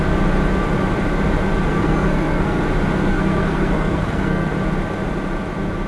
Trieste Centrale, main station - early morning hall ambience
early morning ambience in the great hall, at Trieste main station
(SD702, DPA4060)